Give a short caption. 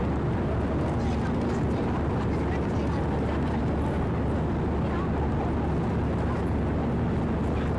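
Loud, steady rumble and wind noise from a toboggan cart running down the Badaling Great Wall slide track, with a faint hum that comes and goes.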